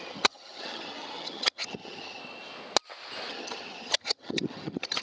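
Air rifle shots: three single sharp cracks about a second and a quarter apart, then a quick run of sharp clicks near the end, over a steady high hiss.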